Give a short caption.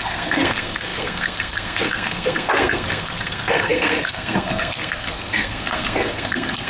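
Breaded pork chops sizzling and crackling in hot oil in a frying pan, with metal tongs clicking against the pan as the pieces are turned.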